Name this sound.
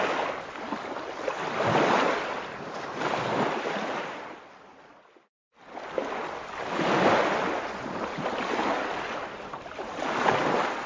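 waves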